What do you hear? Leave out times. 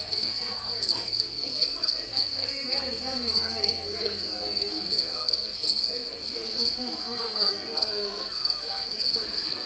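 Crickets chirping in a continuous high-pitched trill that holds one pitch throughout.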